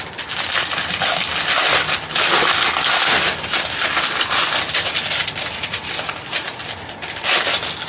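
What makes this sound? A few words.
plastic bag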